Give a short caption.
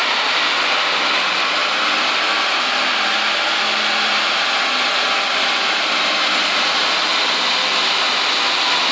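Renault Megane III CC's 1.5 dCi four-cylinder turbodiesel running hard on a chassis dynamometer, its front wheels spinning the rollers, a steady loud mix of engine, tyre and roller noise.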